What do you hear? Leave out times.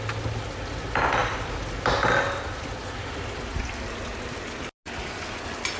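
Kitchen clatter over a steady stove-side hiss.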